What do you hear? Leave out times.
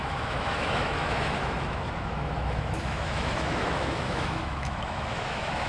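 Small waves breaking and splashing against shoreline rocks.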